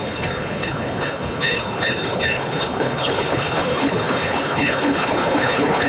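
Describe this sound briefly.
A 16-inch gauge grand scale steam train running past, with an even clicking rhythm that quickens and grows louder as it nears.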